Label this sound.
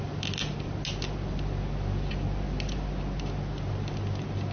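action figure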